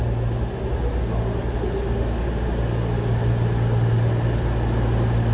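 Class 221 Super Voyager diesel-electric multiple unit drawing into the platform, its underfloor diesel engines giving a steady low drone that grows louder as the train comes closer.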